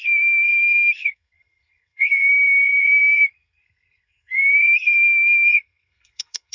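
Three long, steady whistle notes, each a little over a second, at one high pitch with a slight lift at the start of each. Three quick sharp clicks follow near the end.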